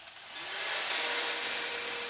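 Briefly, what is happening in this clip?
Corded electric drill driving a nibbler attachment that punches its way through a thin metal sheet: the motor whines steadily under the dense cutting noise.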